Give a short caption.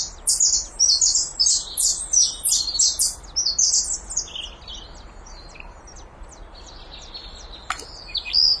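Saffron finch singing: two long bouts of rapid, high chirping notes.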